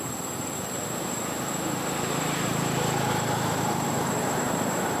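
A distant motor vehicle passing: a low rumble that swells to a peak about halfway through and then eases off. A steady high-pitched insect drone runs underneath.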